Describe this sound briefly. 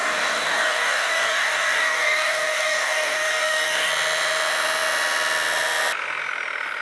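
Makita angle grinder with a 230 mm cutting disc cutting through a workpiece: a loud, steady abrasive grinding whine.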